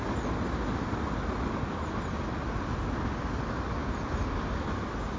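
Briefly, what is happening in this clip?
Steady outdoor background noise, an even low rumble and hiss, with faint high chirps now and then.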